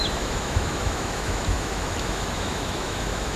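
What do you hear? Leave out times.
Rural outdoor ambience with a steady high insect drone, cricket-like.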